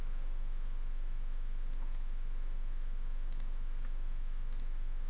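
Computer mouse clicking: a few sharp single clicks and quick double clicks, over a steady low electrical hum.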